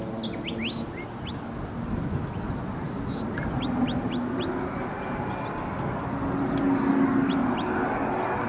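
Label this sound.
airplane engine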